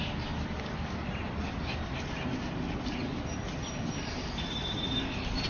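Steady background rumble and hiss with a few short bird chirps, one near the start and one near the end, and a brief thin whistle about four and a half seconds in.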